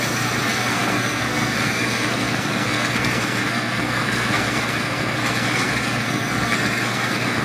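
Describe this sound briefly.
Metal lathe running steadily while a home-made ball-turning tool cuts a ball end on brass stock, a steady motor hum under the noise of the cut.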